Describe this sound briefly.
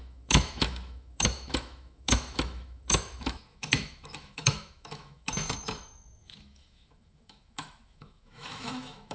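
An 1886 World index typewriter typing.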